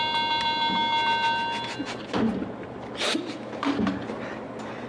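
A bright ringing tone of several held pitches lasts about two seconds, then three separate thuds follow about a second apart.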